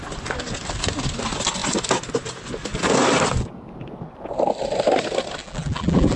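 Soil and small stones tipped from a wheelbarrow, a gritty rushing and pattering with many small clicks, loudest about three seconds in. It cuts off abruptly, followed by fainter scattered crunching of rubble.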